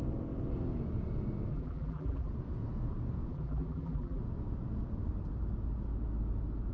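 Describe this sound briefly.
2005 Audi A6 2.4's V6 petrol engine heard from inside the cabin.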